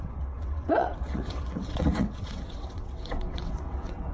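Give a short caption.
Soft crinkling and scattered small clicks of paper tape being pulled up and handled.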